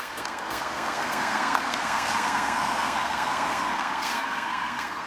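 A passing vehicle, its noise swelling to a peak about two and a half seconds in and easing off, with a sharp click near the start.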